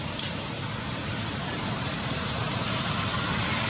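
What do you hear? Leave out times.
Motor vehicle engines and road noise.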